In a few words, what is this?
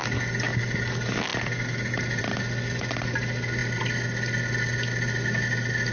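faucet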